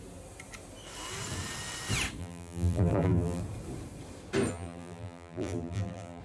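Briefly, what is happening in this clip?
Steel lock and handle parts being handled and set down on a hard floor.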